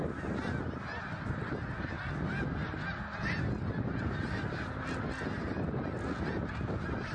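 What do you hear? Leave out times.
A large flock of snow geese calling, a dense unbroken din of many overlapping honks.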